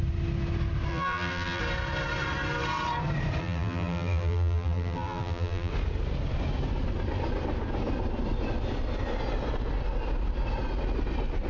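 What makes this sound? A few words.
freight train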